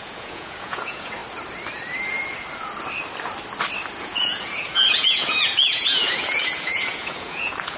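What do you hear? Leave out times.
A steady high-pitched insect drone, likely a cricket or cicada, runs through the forest.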